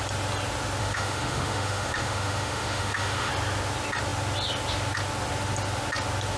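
A clock ticking steadily, one short tick a second, over a low steady hum.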